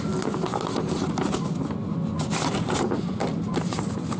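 Paper being handled: a black paper envelope is opened and a stiff parchment-style sheet is pulled out and unfolded, giving a run of short crisp rustles, crackles and ticks.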